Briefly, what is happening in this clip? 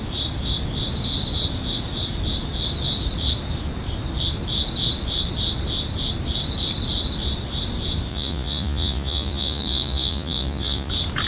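Japanese autumn insects chirping in chorus: a continuous fast trill.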